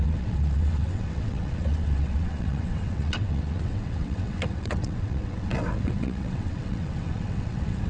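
2005 Nissan X-Trail engine idling steadily, with a few sharp clicks and knocks between about three and six seconds in as the power steering pressure switch's electrical connector is worked loose by hand.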